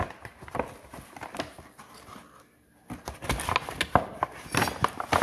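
Kitchen utensils handled at a counter: a spoon and dishes give irregular light taps and clicks, with a short hush midway, then a quicker run of louder taps in the second half.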